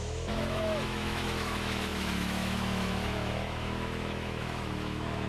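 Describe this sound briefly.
Off-road vehicle engines working hard under load, revved up and down again and again so the pitch swoops rise and fall.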